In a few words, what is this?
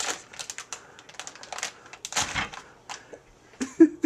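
water tap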